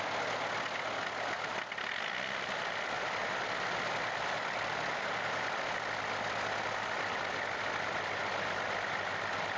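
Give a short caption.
The six-cylinder de Havilland Gipsy engines of a de Havilland DH.89 Dragon Rapide biplane running steadily on the ground.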